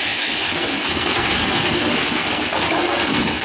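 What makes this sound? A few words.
tractor engine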